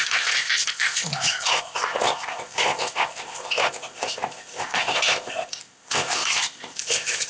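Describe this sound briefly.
Stiff plastic MRE ration pouches crinkling and rustling as they are handled and opened, with irregular clicks and clinks of items and a knife against a stainless steel compartment tray.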